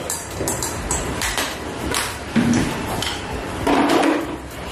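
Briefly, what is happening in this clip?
Spoon knocks and scrapes as dry-roasted whole spices are tipped into a grinder jar.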